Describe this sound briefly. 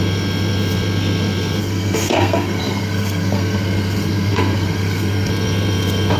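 Steady low electrical hum in a small room.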